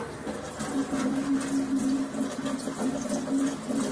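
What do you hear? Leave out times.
Kitchen knife chopping greens on a wooden cutting board.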